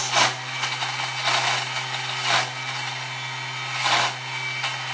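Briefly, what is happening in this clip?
A Thermomix TM6 runs at its top blending speed (speed 9), pureeing hot cooked vegetables into stock paste. The motor hums steadily and loudly.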